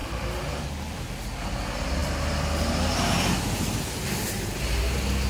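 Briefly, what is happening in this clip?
Street traffic: a bus and a delivery truck driving past at close range, with a low engine rumble.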